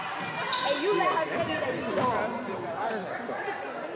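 Basketball being dribbled and sneakers squeaking on a hardwood gym floor, with the sound echoing in the hall. Nearby spectators' voices talking run over it.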